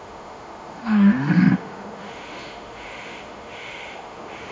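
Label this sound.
red deer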